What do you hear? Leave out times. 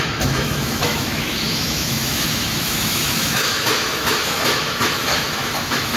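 Metalworking factory floor noise: a steady hiss and hum with frequent sharp metal clanks and knocks as steel parts are handled and struck.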